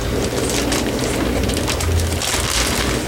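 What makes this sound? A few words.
bag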